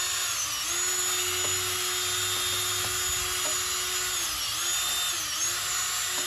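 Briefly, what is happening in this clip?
Cordless DeWalt 20V drill spinning a drill brush attachment against a wet alloy wheel. The motor runs with a steady whine over the hiss of the scrubbing bristles, and its pitch dips briefly several times as the motor slows under the brush's drag.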